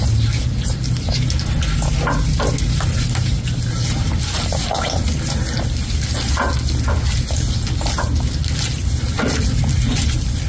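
An oil-soaked spin-on oil filter being turned off its long threaded mount on a Cat C12 diesel by hand, with wet handling, dripping oil and a few short scrapes and knocks, over a low steady hum.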